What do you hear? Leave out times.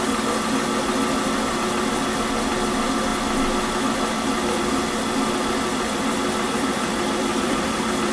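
Servo-driven cylinder boring bar running steadily at about 400 rpm with its feed engaged, a steady motor hum over even machine noise, as its cutter takes the first, heaviest roughing pass at the top of a Kawasaki KLR motorcycle cylinder.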